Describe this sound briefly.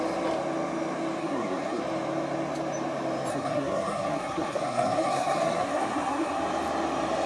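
Timberpro TF840B forwarder's diesel engine running under load with a steady hum and whine while its hydraulic crane works, lifting and loading logs.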